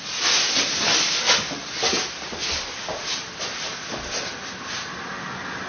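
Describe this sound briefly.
Feet scuffing and shuffling on foam floor mats as a person walks and twists.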